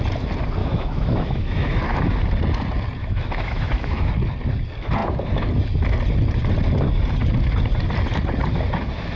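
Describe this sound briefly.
Downhill mountain bike ridden fast down a dirt and gravel trail: the steady rumble of knobby tyres on the loose surface with frequent short rattles and knocks from the bike over bumps, under wind buffeting the microphone.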